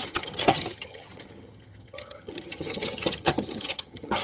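Hands handling plastic parts and packing: a quick run of clicks, taps and crinkles, a short lull about halfway, then more clicking and rustling.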